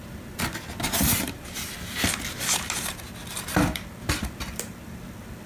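A styrofoam box lid being lifted off and its packaging handled: a run of scraping and rustling noises, with a sharp knock near four seconds in.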